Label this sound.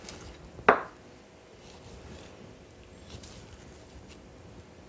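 knife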